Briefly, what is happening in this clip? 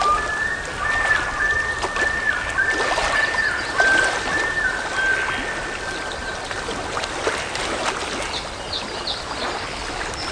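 Birds calling over a quiet outdoor background.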